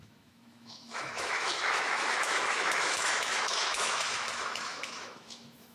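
Audience applauding: the clapping starts about a second in, holds steady, and dies away near the end.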